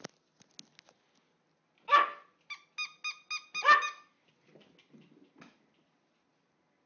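Small dog barking in play: a quick run of about six short, high-pitched barks, the first and last loudest, followed by faint scuffling.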